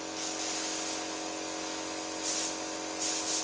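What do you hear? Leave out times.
Compressed-air paint spray gun hissing steadily as car paint is sprayed, with a steady hum underneath.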